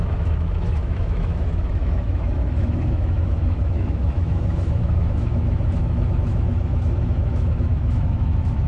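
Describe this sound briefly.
UTB 445 DT tractor's four-cylinder diesel engine running steadily under way, heard from inside the cab.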